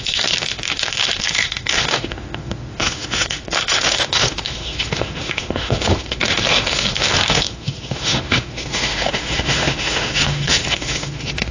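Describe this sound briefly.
Foil wrappers of Pokémon card booster packs crinkling as they are handled: first a run of short, sharp crackles.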